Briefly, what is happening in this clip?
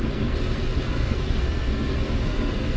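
Steady low rumble inside a Metrolink commuter train coach as the train rolls slowly into a station and comes nearly to a stop.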